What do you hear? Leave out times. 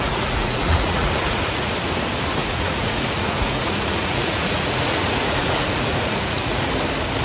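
Steady heavy rain falling on trees and a wooden deck, an even hiss throughout. A few short low thumps break through.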